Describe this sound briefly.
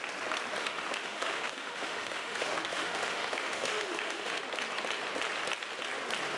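Concert audience applauding, dense and steady, with a few voices among the clapping.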